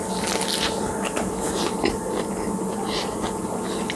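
A person biting into and chewing a tuna, cucumber and olive sandwich on soft bread: a few faint crunches, with a louder one about two seconds in, over a steady low hum.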